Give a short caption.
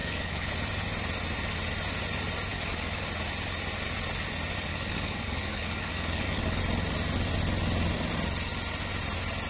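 Homemade bandsaw mill running steadily, its blade ripping a long wooden plank lengthwise as it is fed through, with a continuous machine drone.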